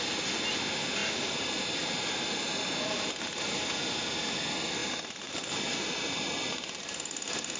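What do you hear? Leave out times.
Laser welding machine running with a steady whir, over which come short repeated zaps as the laser tacks galvanized sheet steel.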